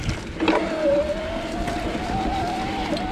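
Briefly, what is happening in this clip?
Santa Cruz Heckler e-mountain bike's Shimano EP8 mid-drive motor whining under pedalling, its pitch wavering up and down with cadence, over a low wind rumble on the microphone.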